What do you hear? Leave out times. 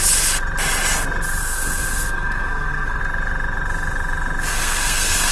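Airbrush spraying paint, its hiss of air switched on and off in short bursts by the trigger.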